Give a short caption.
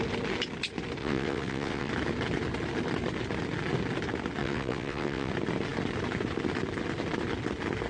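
Rain pattering densely on a nylon tent fly, heard from inside the tent.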